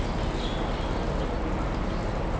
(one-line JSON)
{"title": "羅山村, Fuli Township - in the Agricultural Market Center", "date": "2014-09-07 14:52:00", "description": "in the Agricultural Market Center, Many tourists, Traffic Sound, Birds singing, Very hot weather\nZoom H2n MS+ XY", "latitude": "23.21", "longitude": "121.27", "altitude": "218", "timezone": "Asia/Taipei"}